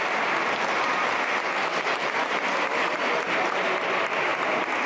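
Crowd applauding, with many hands clapping steadily and without a break.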